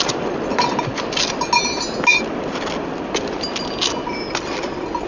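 Small goat bells tinkling irregularly, a scatter of light clinks and short rings.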